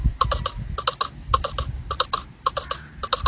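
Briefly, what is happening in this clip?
Clip-clop of horse hoofbeats for the toy horses walking.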